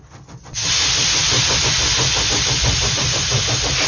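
A steady hiss with a low rumble beneath it, starting abruptly just under a second in.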